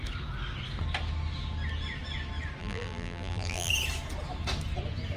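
Small birds chirping in short, repeated calls, with one louder, higher call about three and a half seconds in and a few sharp clicks.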